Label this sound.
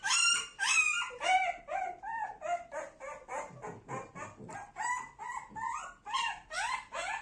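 puppy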